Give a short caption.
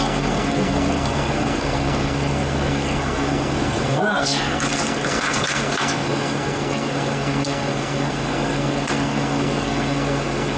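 Scattered sharp metal clinks and taps as a Royal Enfield Bullet's clutch parts, the pressure plate and its springs, are handled and fitted by hand, over a steady low hum.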